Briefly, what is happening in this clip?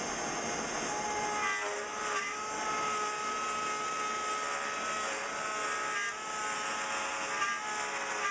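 Porter-Cable router spinning in a router table.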